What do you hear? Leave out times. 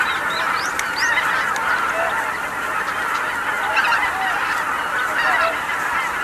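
A large flock of greater white-fronted geese calling, a dense, steady chorus of many overlapping honks.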